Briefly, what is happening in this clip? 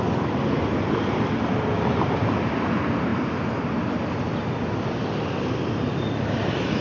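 Road traffic passing by: a steady wash of tyre and engine noise.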